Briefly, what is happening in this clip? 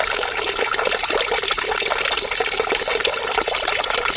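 A water fountain running: a steady flow of water.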